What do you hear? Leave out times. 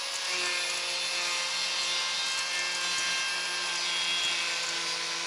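Angle grinder fitted with a Graff Speedcutter wood-cutting blade running at full speed and cutting through wooden boards: a steady high whine mixed with the rasp of the blade in the wood.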